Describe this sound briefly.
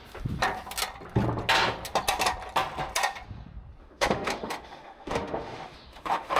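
Irregular metallic clanks, knocks and rattles as the steel cages of IBC tote tanks, their load strap and the trailer's side fittings are handled during unloading.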